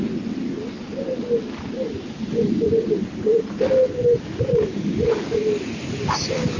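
Pigeon cooing: a run of short, low notes repeated over several seconds.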